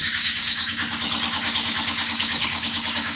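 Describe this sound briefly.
A steady high buzzing insect chorus with a rapid pulse.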